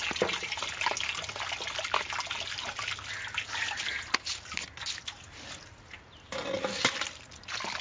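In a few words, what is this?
water splashing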